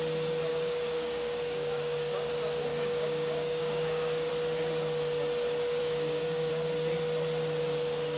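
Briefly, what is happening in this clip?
Electric random orbital sander running on a wooden tabletop, with a steady high motor whine over a hiss. A lower drone underneath dips briefly a few times.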